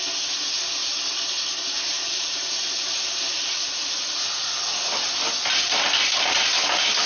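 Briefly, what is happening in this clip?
Sewer inspection camera rig being fed along a 4-inch cast iron drain: a steady hiss.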